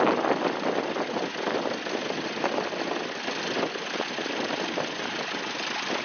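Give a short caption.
Grey Ferguson TE20 tractor engine running under load while pulling a plough through stubble, its level rising and falling.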